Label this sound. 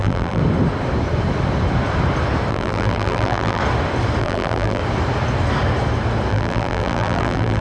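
diesel locomotive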